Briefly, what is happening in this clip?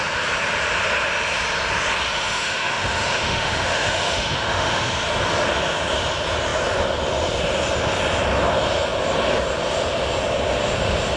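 Jet engines of a Boeing 737-800 airliner running steadily as it taxies, a loud, even whine-and-rush with faint steady tones in it.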